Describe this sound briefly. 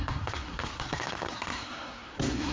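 Aerial fireworks bursting.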